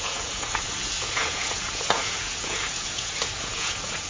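Hot dark roux of oil and flour sizzling steadily in a cast-iron skillet as diced onions and green peppers are scraped into it, with a few faint clicks.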